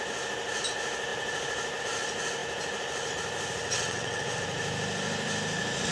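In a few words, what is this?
metal clinks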